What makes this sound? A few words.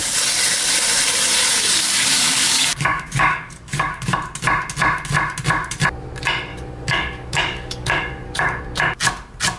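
knife chopping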